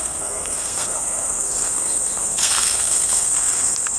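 Insects in the grass keep up a steady, high-pitched buzzing chorus. A few faint clicks and one brief rustle, about two-thirds of the way through, sound like footsteps in dry grass.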